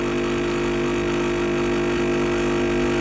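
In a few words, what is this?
espresso machine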